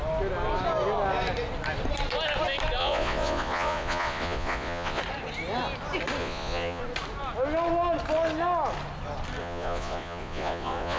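A single sharp crack as the baseball pitch reaches home plate, just after the start. Several people's voices then call out over the field, with scattered claps.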